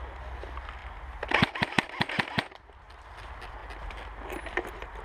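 Airsoft gun firing a quick string of about six sharp cracks over about a second, followed by faint rustling in dry leaves.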